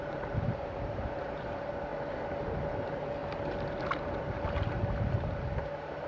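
Wind buffeting the microphone over a constant steady hum, with a single sharp click about three and a half seconds in.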